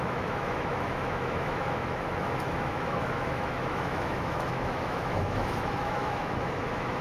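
Steady road and engine noise heard from inside a vehicle cruising along an expressway: an even rumble and hiss with a faint steady hum, no sudden events.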